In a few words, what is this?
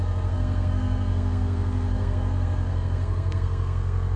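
air compressor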